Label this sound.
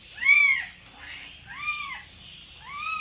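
cat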